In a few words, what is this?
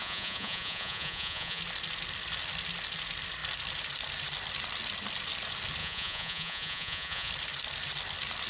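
running water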